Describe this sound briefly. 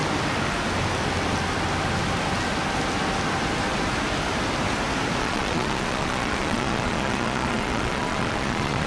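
Heavy rain falling steadily, a loud, even hiss with no let-up.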